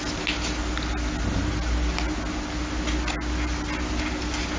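A few faint ticks and crinkles of a sheet of origami paper being pinched and creased by hand, over a steady low hum.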